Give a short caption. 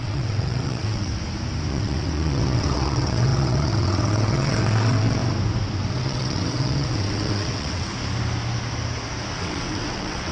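Road traffic on a wet road, heard from a moving bicycle: a steady hiss of tyres on the wet surface.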